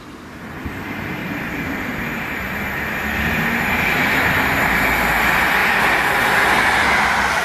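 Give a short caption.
An LNER High Speed Train led by a Class 43 diesel power car passes at speed.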